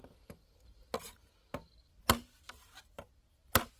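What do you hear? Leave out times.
Chopping.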